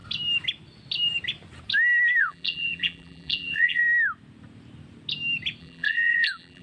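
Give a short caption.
Red-headed prenjak calls played from an MP3 with the caught bird answering: short, sharp high double notes alternating with a louder, longer whistle that rises, holds and drops.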